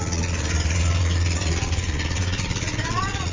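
Motorboat engine running at a steady low drone, with a haze of wind and water hiss over it.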